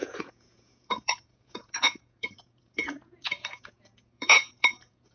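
A metal fork clinking and scraping against a clear glass bowl of collard greens and pot liquor. It makes about a dozen irregular sharp clinks, each with a brief glassy ring.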